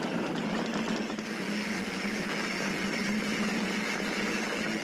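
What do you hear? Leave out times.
Mountain bike riding along a dry dirt trail: a steady rush of tyre and wind noise with light clicks and rattles from the bike.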